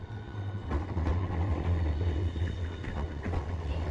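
Hiroshima Electric Railway Green Mover LEX low-floor tram passing close by on street track: a deep running rumble that builds over the first second, with scattered clicks and knocks from the wheels on the rails.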